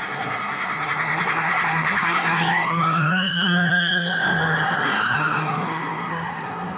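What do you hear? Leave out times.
Emergency vehicle siren.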